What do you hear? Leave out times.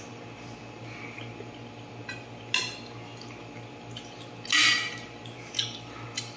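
Metal spoon and fork clinking against a stainless steel bowl while eating, in scattered taps.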